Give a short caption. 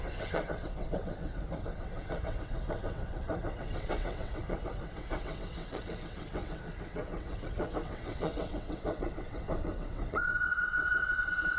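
GWR 57xx-class pannier tank steam locomotive No. 7714 working hard, its chimney exhaust beating in a rapid steady rhythm.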